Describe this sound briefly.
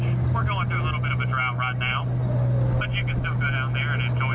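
Engine of an open-air park tour train running steadily under load, a constant low drone, with voices over it.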